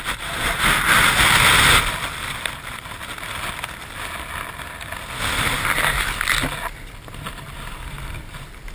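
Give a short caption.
Underwater water noise picked up by a diver's camera.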